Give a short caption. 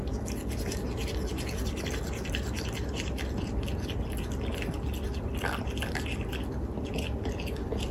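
A small grooming brush scratching through a dog's fur at its paws.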